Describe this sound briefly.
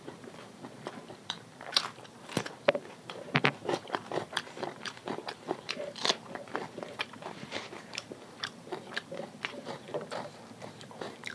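Close-miked eating sounds of two people eating egg and vegetable curry with rice by hand: wet chewing, lip smacks and mouth clicks, with a few sharper, louder bites throughout.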